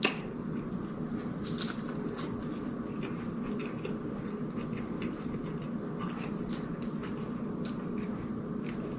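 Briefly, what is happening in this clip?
A person chewing and biting a bacon cheeseburger with soft, wet mouth sounds and faint small clicks over a steady low hum.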